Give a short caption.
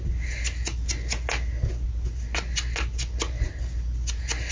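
A craft sponge being tapped on an ink pad and dabbed around a paper piece on a mat.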